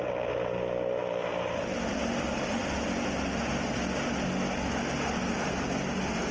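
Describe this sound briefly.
Zeppelin NT airship's propeller engines running steadily with a droning hum.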